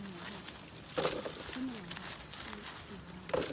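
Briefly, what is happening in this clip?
Steady high-pitched insect drone.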